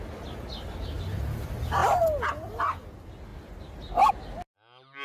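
A small terrier gives several short high yelps while jumping up after a ball. Then a young cow moos once near the end.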